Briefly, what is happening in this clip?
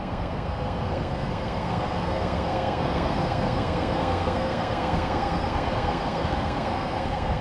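Electric commuter train running past on the tracks beside the street: wheel rumble with a motor whine at several pitches.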